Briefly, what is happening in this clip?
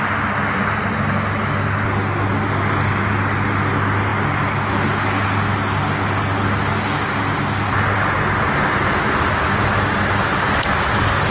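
F-35B Lightning II fighter jet's F135 turbofan engine running steadily during the takeoff roll, with a low hum under a broad rushing noise.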